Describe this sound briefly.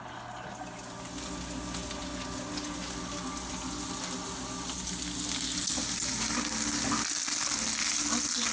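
Chopped bacon sizzling and crackling in a frying pan as it is stirred with a spatula.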